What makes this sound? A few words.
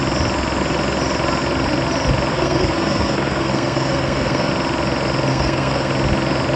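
background hum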